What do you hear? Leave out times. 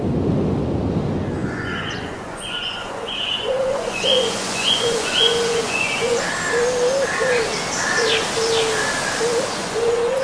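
Birds calling.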